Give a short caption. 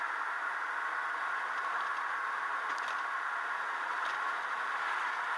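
Steady road and cabin noise of a moving car, picked up by a windshield-mounted dashcam microphone.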